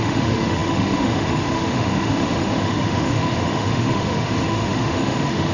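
Hotpoint heat pump tumble dryer running near the end of its anti-allergy programme: the drum turning laundry with a steady machine hum and a thin, high, steady tone.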